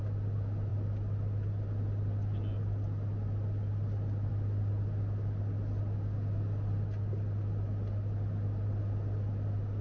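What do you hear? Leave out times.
Fokker 50's turboprop engines and propellers droning steadily in the cockpit near cruise level: a deep, even hum that does not change, over a constant rushing background.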